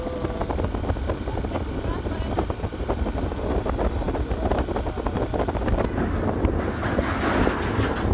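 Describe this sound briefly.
Steady rumble of motorcycle traffic with wind buffeting the microphone, and voices in the background.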